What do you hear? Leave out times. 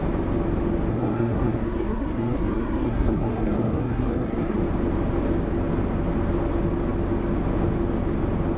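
Inside a Nova Bus RTS transit bus, its Detroit Diesel Series 50 inline-four diesel drones at an even pitch as the bus runs along.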